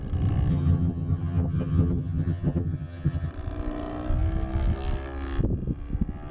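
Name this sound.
model airplane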